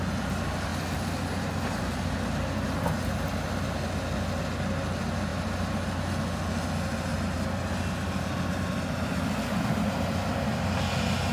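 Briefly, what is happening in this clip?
Hyundai 220 tracked excavator's diesel engine running steadily under load while the machine digs and swings.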